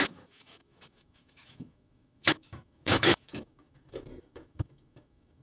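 Nailing poplar edge banding onto plywood cabinet edges: sharp knocks in short groups, a double knock at the start, a single one and a quick cluster around two and a half seconds in, then fainter ticks.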